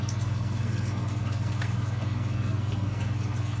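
Steady low hum from running aquarium equipment, with a fast fine buzz in it. A few faint light clicks come from the small test vial and syringe being handled.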